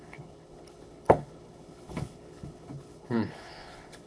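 A drinking glass set down on a wooden table: one sharp knock about a second in, then a softer knock about a second later, over a faint steady room hum.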